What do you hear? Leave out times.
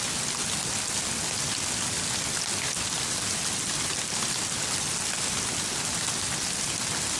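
Falling wet snow.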